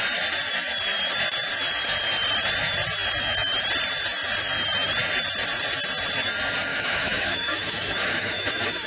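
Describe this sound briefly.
High-speed dental handpiece whining steadily over a hiss, its pitch dipping again and again as the bur cuts into a central incisor during crown preparation.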